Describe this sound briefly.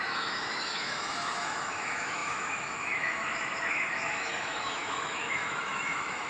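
Steady outdoor ambience: an even hiss with faint bird and insect chirps, and no sharp events.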